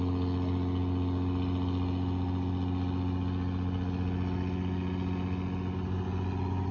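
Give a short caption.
Diesel pickup trucks at a drag strip start line, a Duramax against a third-gen Cummins: engines running in a loud, steady drone that holds one pitch.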